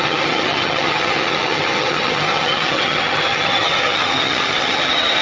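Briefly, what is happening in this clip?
Electric chain mortiser running and cutting into a squared timber beam.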